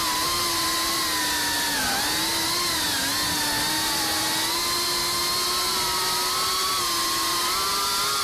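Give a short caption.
Whine of a 3.5-inch FPV quadcopter's brushless motors and propellers as heard by the onboard camera, rising and falling in pitch with the throttle.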